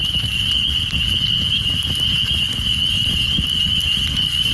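Wood campfire crackling under a grill grate, with scattered sharp pops. Behind it, a steady high-pitched trill from a night chorus of insects runs without a break.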